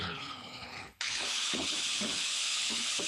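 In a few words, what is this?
angle grinder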